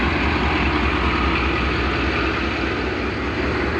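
Diesel locomotive engine idling steadily, heard up close beside its hood, with a loud low rumble.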